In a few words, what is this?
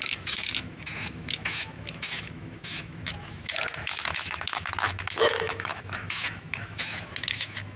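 spray can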